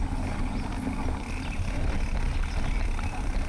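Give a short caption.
Wind rumbling on the microphone of a camera riding on a moving bicycle, with the tyres rolling over a dirt track and scattered small ticks and rattles.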